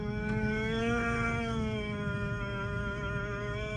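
A man bawling in one long, drawn-out wail that rises a little in pitch, then sinks slowly and breaks off at the very end.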